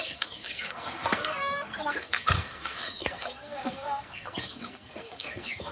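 Chickens clucking on and off, with a few sharp clicks in between, the loudest about two and a half seconds in.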